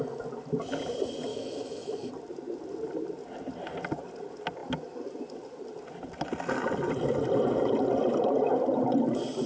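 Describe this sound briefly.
Scuba diver breathing through a regulator underwater: a short hiss on each inhale.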